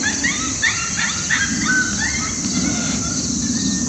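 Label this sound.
coyote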